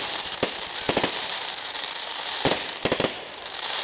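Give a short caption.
Aerial fireworks shells bursting in a string of about eight sharp bangs, some in quick pairs, over a steady hiss from the display.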